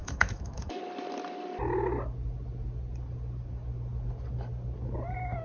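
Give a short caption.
A domestic cat meowing.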